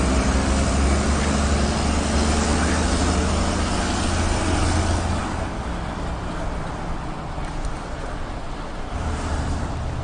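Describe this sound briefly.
Wind rushing over the microphone of a camera on a moving road bike, mixed with city traffic.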